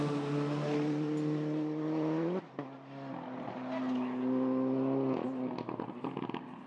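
Fiat 124 Abarth Rally R-GT's 1.8-litre turbocharged engine at full throttle, the note climbing steadily for about three seconds and then cutting off abruptly. A second run at high, steady revs follows and ends about five seconds in with a short spell of sharp crackles.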